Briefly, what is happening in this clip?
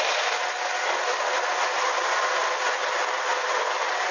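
Steady factory machinery noise, a hiss-like rush with faint high whining tones running through it.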